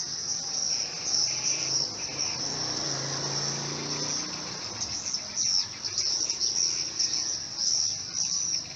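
High-pitched twittering of edible-nest swiftlets: a steady chirring with many short chirps over it, growing busier about halfway through.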